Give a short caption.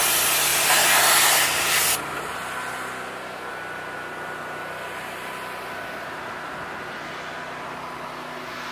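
Hot-water pressure washer jet blasting paint off a steel plate.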